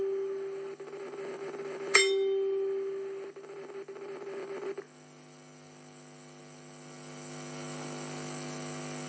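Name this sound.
chime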